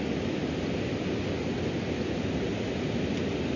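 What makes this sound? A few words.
ambient noise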